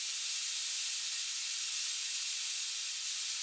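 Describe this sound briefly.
Loud, steady hiss of compressed air rushing through a venturi vacuum generator as it pulls vacuum for a vacuum chuck on a wood lathe.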